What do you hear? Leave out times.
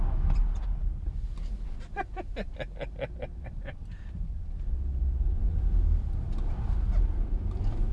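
Inside a rear-wheel-drive Mercedes sedan on snow and ice with ESP off: steady low engine and road rumble, with the engine revving up and falling back a couple of times as the car is pushed into slides.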